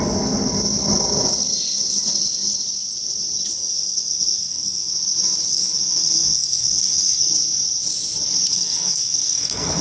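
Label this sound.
insects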